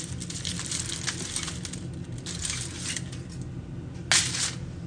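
Short crinkles and rustles of aluminium foil being handled around a baked fish, with light spoon and plate noises; the loudest crinkle comes near the end.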